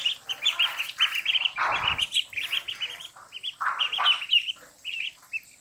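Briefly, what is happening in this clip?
A flock of ducklings peeping without pause in short, high chirps, with a few dull thumps now and then.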